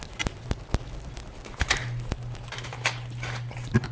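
Footsteps on a hard shop floor: light, irregular clicks and knocks while walking, over a low steady hum.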